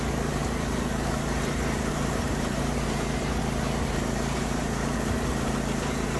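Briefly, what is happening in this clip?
Riding lawnmower engine running steadily at a constant pitch as the mower drives across grass.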